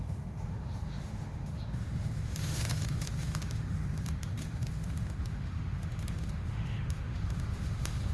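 Rustling and scattered sharp clicks of bamboo, sticks and dry leaves being handled as a spitted chicken is set on forked stick supports over charcoal embers, with a burst of rustling about two and a half seconds in. A steady low rumble runs underneath.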